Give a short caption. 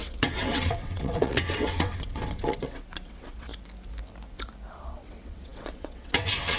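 Metal fork scraping and clinking on a steel serving tray as it gathers and scoops corn kernels, in irregular strokes.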